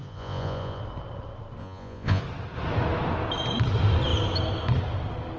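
Volleyballs being struck and bouncing on a sports-hall floor: several sharp smacks with the hall ringing after them, the loudest about two seconds in, plus high squeaks of sneakers on the court.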